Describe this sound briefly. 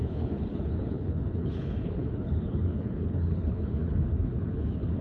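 2023 Kawasaki R211T subway train rumbling along the rails as it pulls away into the tunnel. A steady low rumble with a low hum underneath.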